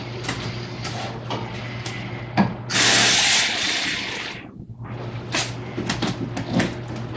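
Kitchen sink tap turned on, water running for about a second and a half about three seconds in, then shut off, among light clicks and clinks of handling things at the sink. A steady low hum sits underneath.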